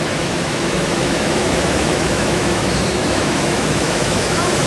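Several go-kart engines running together around an indoor track, a loud, steady wash of engine noise filling the hall.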